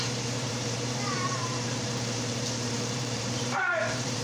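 A cat meowing: a faint falling meow about a second in, then a short, louder meow near the end, over a steady low hum.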